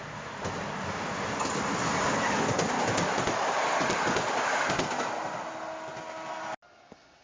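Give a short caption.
TLK passenger train hauled by an SU160 diesel locomotive passing at speed: the rushing rail noise grows louder as it approaches and peaks as the coaches go by, with repeated sharp clicks.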